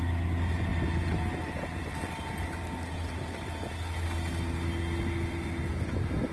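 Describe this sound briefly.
Bobcat MT85 stand-on mini track loader's diesel engine running with a steady low hum while the machine is driven about.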